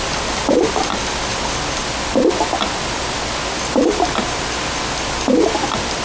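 Air-driven frog-on-a-log aquarium ornament releasing gulps of air bubbles that gurgle up through the tank water, four times at an even pace of about one every second and a half, each followed by a few small pops, over a steady hiss.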